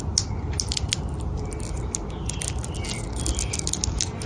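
Small metallic clicks and ticks from the steel fold-over clasp of a Zelos Mako V3 watch bracelet being worked by hand, coming irregularly several times a second, over a low steady rumble.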